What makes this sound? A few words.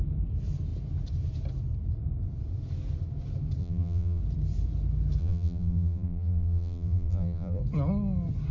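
car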